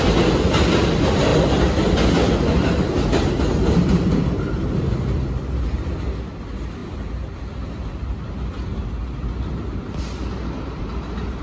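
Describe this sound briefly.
R68 subway train departing and running past on a steel elevated structure: a heavy rumble with the wheels clicking rapidly over the rail joints.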